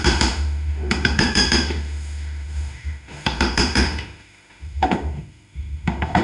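Metal cookware clinking and knocking in several short bursts of quick strikes, as a pot of noodles is handled and covered, over a low hum.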